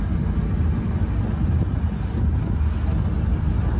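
Wind buffeting the microphone outdoors: a steady low, uneven rumble with a faint hiss above it.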